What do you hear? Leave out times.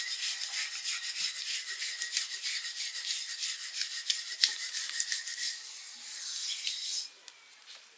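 Hands rubbing and smearing a wet paste over the underside of a round metal cooking pot.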